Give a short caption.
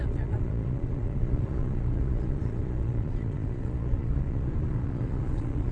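Steady in-cabin road and engine drone of a car cruising at motorway speed, a constant low hum over tyre rumble.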